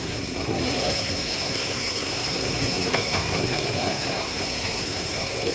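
Steady hiss of a pot of water with sardines heating on the stove toward the boil.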